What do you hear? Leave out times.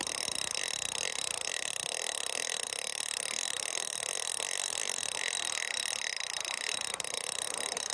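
Fly reel's ratchet buzzing loudly as the spool spins fast, in several spells that start and stop abruptly.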